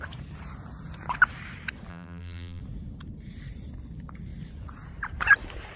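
Thin new ice cracking under load: a few short, chirping pings, one about a second in and a cluster near the end, over a low steady rumble.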